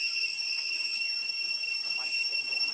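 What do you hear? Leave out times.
A steady, high-pitched insect drone holding one unbroken pitch with thinner, higher tones above it, over a faint hiss.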